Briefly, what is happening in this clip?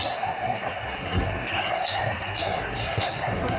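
Small birds chirping: many short, high, falling chirps, scattered and irregular, over a faint background hiss.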